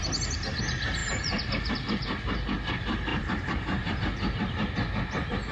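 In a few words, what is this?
steam train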